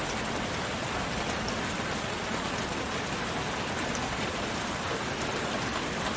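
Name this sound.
noise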